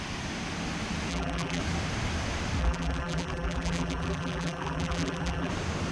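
Steady rush of a stream's flowing water.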